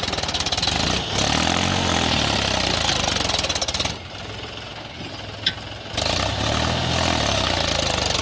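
Mahindra 275 DI XP Plus tractor's three-cylinder diesel engine revving hard under load as it strains to drag a heavily loaded trolley out of soft ground. The revs rise and fall, drop for about two seconds near the middle, then pick up again.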